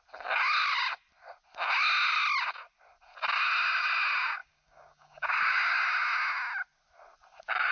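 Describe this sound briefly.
Raccoon brawl call.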